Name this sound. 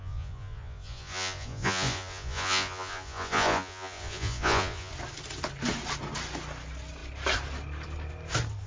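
construction work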